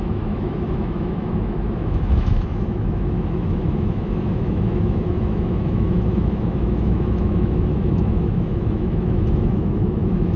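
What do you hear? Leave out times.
Steady low rumble of a car's tyres and engine while driving on a highway, heard from inside the car.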